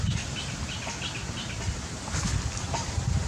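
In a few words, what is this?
wind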